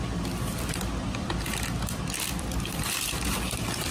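Plastic wrapping crinkling and rustling as it is handled, with scattered small clicks and two short louder rustles about two and a half and three seconds in.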